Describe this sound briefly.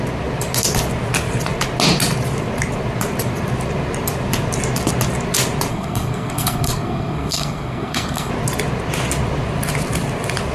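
Scattered light clicks and taps from kittens playing with a wand toy on a woven floor mat, over a faint steady low hum.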